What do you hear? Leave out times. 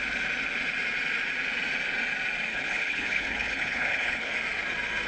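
Steady high whine of the electric motors of radio-controlled scale-model construction machines, chiefly a model Cat 966 wheel loader driving and working its bucket.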